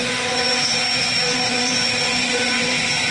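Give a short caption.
CNC router spindle running at speed, its bit milling a carved relief into a wooden door panel: a steady high whine over a constant cutting hiss.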